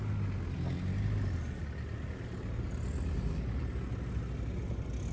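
Engines of off-road SUVs and pickup trucks running at low revs as the convoy moves slowly, a steady low hum.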